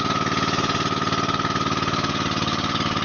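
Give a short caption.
Large vertical band saw running and cutting through a wooden plank, a loud steady machine noise whose pitch sags and recovers a few times as the wood is pushed through the blade.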